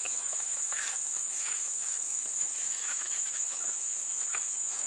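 Steady high-pitched chorus of crickets, an unbroken shrill drone.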